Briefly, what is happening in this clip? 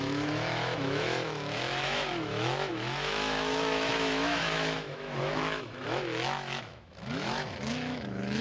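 Formula offroad buggy engine revving hard and unevenly, its pitch swinging up and down as the throttle is worked.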